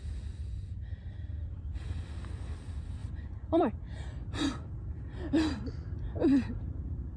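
A person blowing hard on a dandelion seed head: several long breathy puffs of air, then four short voiced exhalations about a second apart, each falling in pitch.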